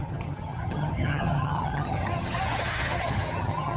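Men's voices shouting across an outdoor football pitch, with a low rumble throughout and a brief hiss about two and a half seconds in.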